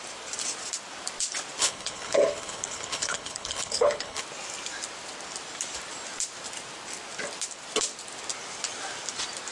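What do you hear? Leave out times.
Wood fire crackling with sharp, irregular pops, and a few knocks of firewood being handled.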